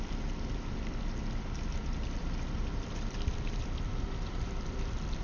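Water running steadily from the open end of a garden hose and splashing onto wet ground, with a few low thumps near the end.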